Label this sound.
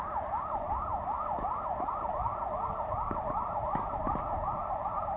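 siren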